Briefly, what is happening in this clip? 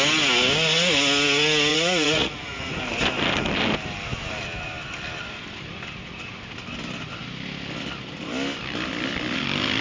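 Yamaha motocross bike's engine, heard from a camera mounted on the bike, revving up and down over and over as the rider opens and closes the throttle around the track, with several long rising pulls.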